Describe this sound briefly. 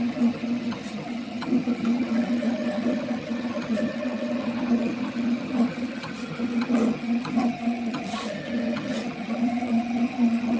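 3D printer running a print, its part-cooling fan blowing across the half-printed train-whistle pipe so that the print sings a steady low tone that wavers in strength. Fainter higher tones come and go over the printer's mechanical noise.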